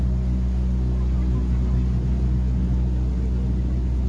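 Tour boat's motor running at a steady speed, a low even hum that does not change.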